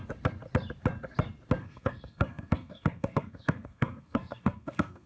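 Basketball being dribbled, bouncing in a steady rhythm of about three bounces a second, stopping near the end.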